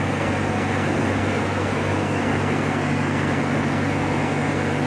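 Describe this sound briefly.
Ship's marine diesel engines running steadily in a landing craft's engine room, started to hold the anchored vessel against strong wind and current.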